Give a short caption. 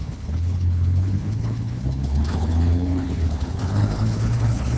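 A car's engine passing close by.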